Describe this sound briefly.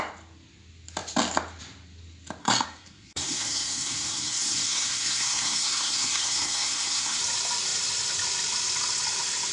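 Kitchen knife chopping onion on a wooden cutting board, sharp irregular knocks.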